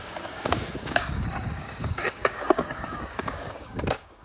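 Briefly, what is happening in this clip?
Skateboard wheels rolling on a concrete skatepark surface.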